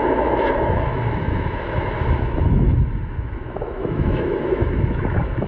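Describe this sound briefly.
Muffled underwater sound of swimmers moving through the water: irregular rushing and bubbling surges from kicking and strokes, over a steady hum.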